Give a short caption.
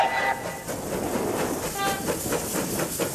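Steam locomotive hauling an excursion train past.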